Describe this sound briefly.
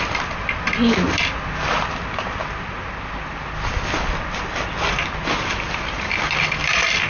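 Foil chip bag crinkling as it is tipped and shaken, with ridged potato chips clattering onto a ceramic plate in irregular bursts of sharp clicks.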